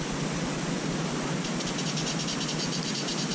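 Felt-tip marker rubbing on cardstock in quick back-and-forth strokes as an area is coloured in: one stroke at the start, then a fast, even run of strokes from about one and a half seconds in.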